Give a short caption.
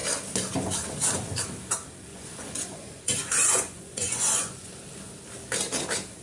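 Steel spatula stirring and tossing Maggi noodles in a metal kadai, scraping against the pan in irregular strokes.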